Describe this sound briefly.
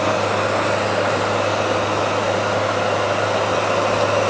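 Steady engine hum with tyre and road noise inside the cab of a GAZelle light truck driving at an even speed.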